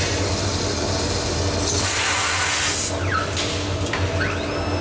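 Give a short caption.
Automatic CNC machine for aluminium mosquito-net frame profiles working: a steady machine hum.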